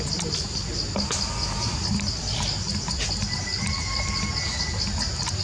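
Steady, high-pitched insect chorus with a fine pulsing buzz, with a few sharp clicks and snaps scattered through it.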